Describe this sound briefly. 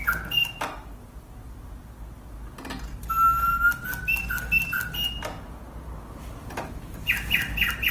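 A c. 1870 French singing-bird cage automaton, its clockwork-driven bellows blowing a sliding whistle to pipe birdsong in three phrases. The first is a few repeated falling chirps leading into a fast rising trill.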